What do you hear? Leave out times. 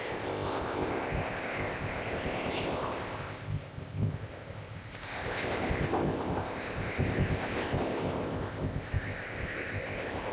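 Small surf waves breaking and washing up a sandy beach, with wind buffeting the microphone.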